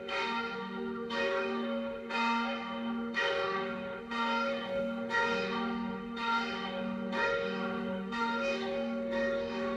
lippstadt, churchbells in the evening, footsteps, ducks
eveningtime, churchbells, park walkers passing by in the end ducks on the river
soundmap nrw: social ambiences/ listen to the people - in & outdoor nearfield recordings
Ostendorfallee, 7 May, ~11:00